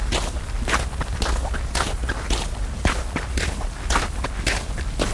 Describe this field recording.
Berlin Karow, walking along river Panke, snow in the air and on the ground, (Sony PCM D50, DPA4060)